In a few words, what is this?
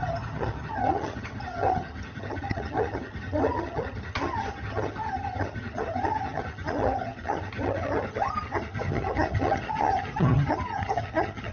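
puppies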